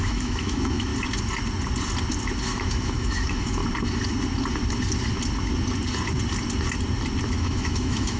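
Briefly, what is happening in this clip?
Mother cat purring steadily while nursing her newborn kittens, a low pulsing rumble, with a few soft thumps.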